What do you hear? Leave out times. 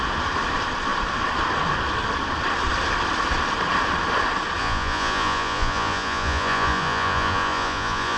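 Rushing whitewater of a river rapid, a steady hiss of moving water, with wind rumbling on the microphone.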